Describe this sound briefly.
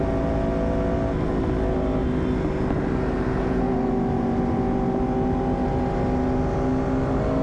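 Yamaha R1M's crossplane inline-four running loud at highway speed, heard from the rider's seat.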